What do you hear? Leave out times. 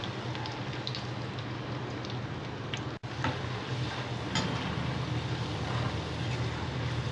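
Cornflour-coated boiled corn kernels deep frying in hot oil, a steady sizzle throughout, with a few short knocks as the kernels are dropped in and stirred.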